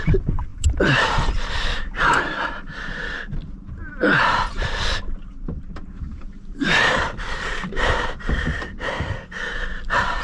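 A man breathing hard in repeated gasps and heavy exhalations, about every half second in the last few seconds, from the strain of fighting a big fish on a heavy rod.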